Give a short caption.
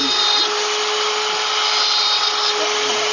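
Electric angle grinder running and grinding into wood.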